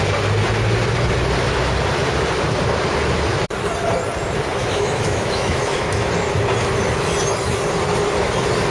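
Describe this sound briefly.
Steady running noise heard from inside a moving vehicle.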